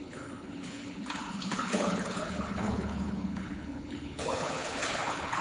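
Shallow water sloshing and splashing on the floor of a drained concrete cistern, swelling in uneven surges, over a low steady hum.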